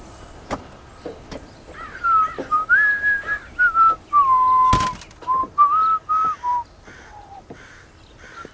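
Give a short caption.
A person whistling a slow tune.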